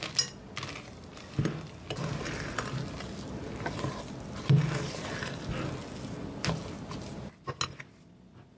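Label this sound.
spoon stirring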